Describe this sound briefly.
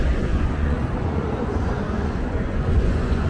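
Downtown street ambience: a steady rumble of car traffic.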